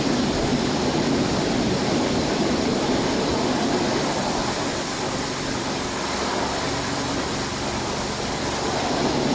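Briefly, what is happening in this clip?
WashTec SoftCare 2 Pro rollover car wash gantry spraying water over a foam-covered car as it moves along it: a steady, loud hiss of spray over the low hum of its machinery.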